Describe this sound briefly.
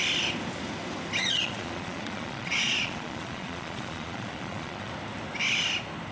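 Miniature park train locomotive running as it drives away, its noise fading steadily.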